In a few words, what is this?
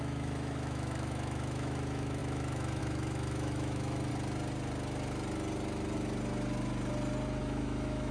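milk cart motor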